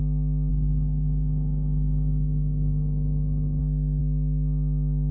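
Steady electrical mains hum in the recording: a constant low buzz with a ladder of higher tones above it, unchanging in level.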